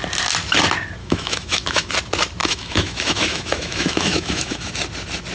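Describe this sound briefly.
Fluffy slime being squished and stretched by hand close to the microphone: sticky, crackling pops as air pockets burst. After a quiet start with a couple of single clicks.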